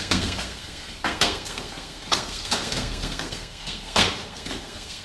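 Gloved punches and kicks landing on padded sparring gear in full-contact sparring: about five sharp, irregular thuds and slaps, the loudest about one and a half seconds in and again about four seconds in.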